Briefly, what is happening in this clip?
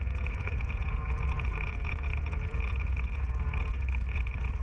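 ATV engine running steadily under way, picked up by a camera mounted on the quad, over a heavy low rumble.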